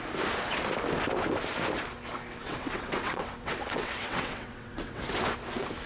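Fabric rustling and soft clicks as a kayak spray skirt is pulled on over the body and its straps are adjusted, with a few footsteps on carpet.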